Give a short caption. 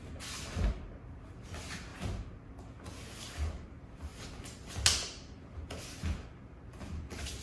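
Bare feet stepping and planting on martial-arts floor mats, with the uniform swishing at each block of a kenpo kata.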